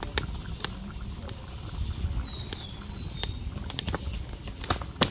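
A metal slotted spatula clicking and scraping irregularly against a large iron karahi as simmering chicken curry is stirred over a wood fire, over a low steady rumble. A short whistled call comes about halfway through.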